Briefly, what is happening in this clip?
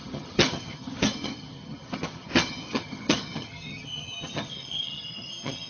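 Railway passenger coaches rolling past close by, their wheels giving irregular sharp clacks over the rail joints.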